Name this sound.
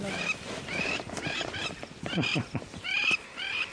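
lapwing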